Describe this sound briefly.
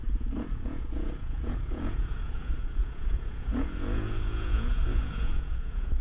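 Husqvarna FE 250 four-stroke enduro motorcycle engine revving up and down repeatedly as the throttle is opened and closed on a dirt trail, heard from on board.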